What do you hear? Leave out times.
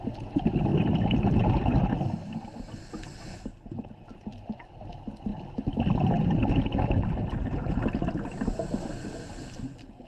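Scuba diver's regulator breathing underwater.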